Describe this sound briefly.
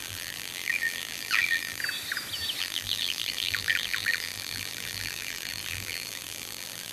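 Dawn chorus: many songbirds singing at once.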